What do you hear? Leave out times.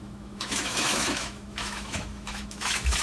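A package of dried goji berries being taken down and handled: a single sharp click.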